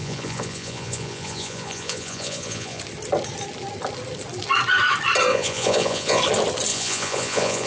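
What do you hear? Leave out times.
Egg omelette frying in a wok, with a metal spatula and spoon scraping and tapping the pan as it is turned. After a short break, sliced shallots, garlic and chilli sizzle in oil while being stirred.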